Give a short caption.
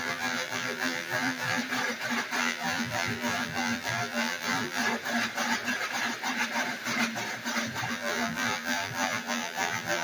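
Dog-powered slat mill spinning under a running dog, with a steady, fast clatter of slats and rollers that goes on without a break.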